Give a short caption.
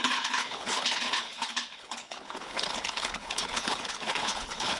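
Lumps of charcoal poured from a bag into a stainless-steel barbecue bowl, clattering against the metal and each other in a continuous rattle of clicks.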